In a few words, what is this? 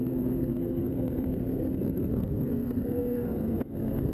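motorcycle engine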